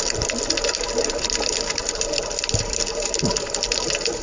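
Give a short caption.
Underwater sound through a camera housing.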